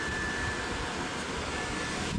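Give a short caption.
Electric inflation blower running steadily, a constant rush of air with a thin whine, keeping a giant inflatable elephant filled.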